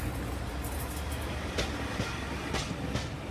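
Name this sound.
diesel train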